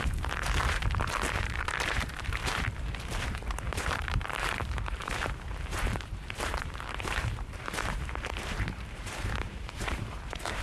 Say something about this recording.
Steps on Seashells
16 bit sound recorded with ZOOM H6 via the SSH6 mic extension back in August 2020. The beach and seashells are located in Norderney, Germany. I only increased the volume of the recording without any other processing. Some parts of the sound are cleaner than others - in some cases there are bits of wind noise, birds.. I can say that this sound is good foundation material for processing.
footsteps, seashells